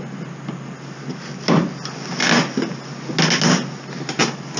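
A handful of sharp plastic clicks and knocks as a tool pries at a trim clip on a Toyota Hilux's wheel-arch trim and bumper. The loudest come in a cluster about three and a half seconds in.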